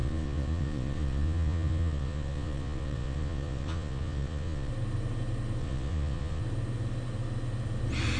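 Steady low background hum of room and recording noise, with a faint click about three and a half seconds in and a faint high whine near the end.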